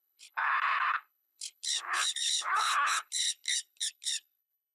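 Blue-and-yellow macaws squawking: one harsh screech about half a second in, then a run of shorter, wavering squawks and calls for the next few seconds.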